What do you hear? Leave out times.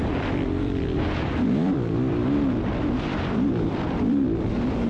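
Competition vehicle engine revving hard and dropping off again and again, its pitch rising and falling with each burst of throttle through the run.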